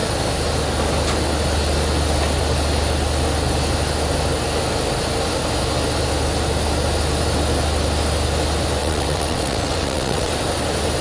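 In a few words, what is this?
drilling rig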